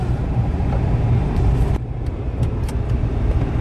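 Steady low rumble of a car's engine and road noise heard from inside the cabin, with a few faint clicks. The sound dips briefly about halfway through.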